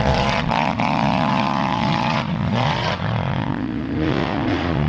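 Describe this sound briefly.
Can-Am Renegade 1000 ATV's Rotax V-twin engine through a Two Brothers dual exhaust, ridden at full throttle and revved up and down again and again, its pitch climbing and dropping many times.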